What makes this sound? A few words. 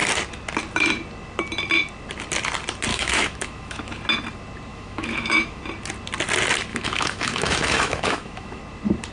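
plastic wrapper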